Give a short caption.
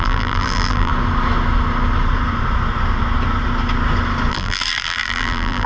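Semi-truck's diesel engine running steadily at idle.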